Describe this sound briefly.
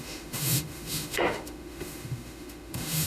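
Kitchen knife slicing radish and carrot on a wooden cutting board, each stroke ending in a sharp knock of the blade on the board.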